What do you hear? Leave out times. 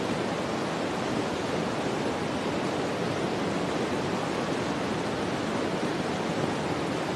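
Loud, steady hiss like static that covers everything, with no distinct sounds from the game coming through.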